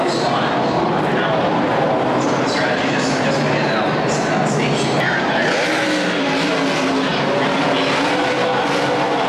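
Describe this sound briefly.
A field of NASCAR race trucks' V8 engines running at speed on a dirt oval in a dense, continuous wash of engine noise.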